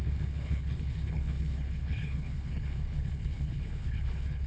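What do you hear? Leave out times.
Car engines idling at a standstill: a steady low rumble, with a few faint high chirps over it.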